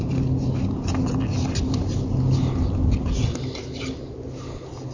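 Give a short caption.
Puppies scratching and scuffling in a cardboard box on grass: scattered short scratchy rustles of paws and claws on cardboard, over a steady low hum.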